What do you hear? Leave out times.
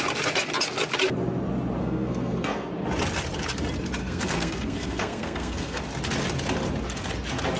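Industrial twin-shaft shredder with hooked cutter discs crushing and tearing cast metal engine parts: dense cracking and crunching over the steady low drone of the drive. The sound changes abruptly a few times.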